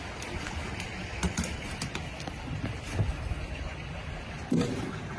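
Watermelons being handled and cut: scattered light clicks and taps, and one sharp thump about four and a half seconds in.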